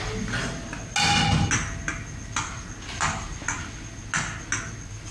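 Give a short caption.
Metal spoon clicking and scraping against a ceramic plate and a steel saucepan as chocolate is scraped off into the pan.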